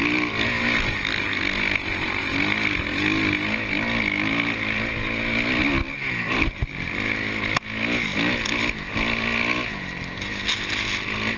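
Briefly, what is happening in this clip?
Dirt bike engine revving up and down repeatedly as the bike is ridden hard across sand, heard up close from the handlebars.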